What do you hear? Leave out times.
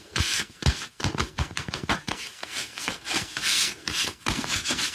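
Gloved hands rubbing and patting briskly over clothing in a pat-down search.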